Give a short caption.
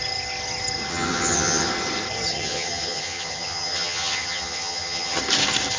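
Outdoor ambience in open grassland: a few short high bird chirps and a whistled call over a steady high insect buzz, with faint steady tones underneath.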